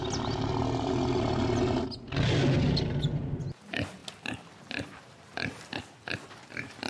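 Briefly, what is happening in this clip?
A string of animal sounds.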